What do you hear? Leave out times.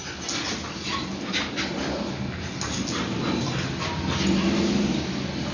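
Two dogs play-fighting: scuffling and mouthing.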